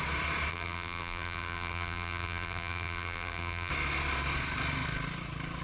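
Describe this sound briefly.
Engine of an off-road vehicle running steadily under throttle on a dirt trail, with wind and rumble on the mounted camera's microphone.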